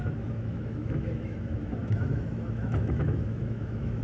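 New York City Subway L train running on the track, heard from inside the car: a steady low rumble, with a couple of sharp clicks about one and a half and two and a half seconds in.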